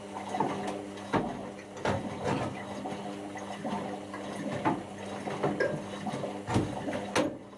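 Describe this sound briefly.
Indesit IWC6165 washing machine early in its cycle: water sloshing and laundry knocking in the turning drum over a steady machine hum.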